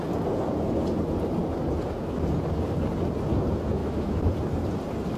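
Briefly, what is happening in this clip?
Torrential rain in a strong windstorm.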